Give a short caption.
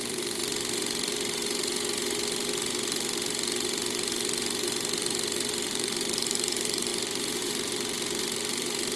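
A steady, unchanging machine-like drone made of several held tones over a hiss, with no break or change in level.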